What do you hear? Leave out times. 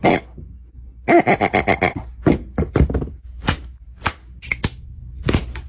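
Thick wet paint being mixed and smeared on a palette: short sticky slaps and smacks.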